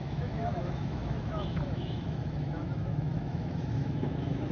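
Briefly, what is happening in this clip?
Busy market-street traffic: motorcycle rickshaw and motorbike engines running steadily, with occasional horn toots.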